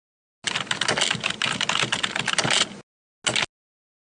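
Rapid typing on a computer keyboard: a dense run of keystrokes lasting about two seconds, starting just under a second in, then one short burst of clicks about three and a half seconds in.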